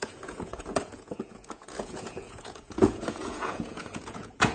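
Clear plastic packaging crinkling and rustling as a boxed figure is pulled out of its plastic insert, with scattered sharp snaps, the loudest about three seconds in and just before the end.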